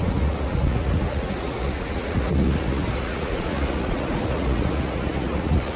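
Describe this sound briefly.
Surf breaking and washing up a sand beach in a steady rush, with gusts of wind buffeting the microphone.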